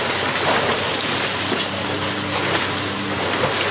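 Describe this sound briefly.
A high-reach demolition excavator's engine and hydraulics run with a steady hum.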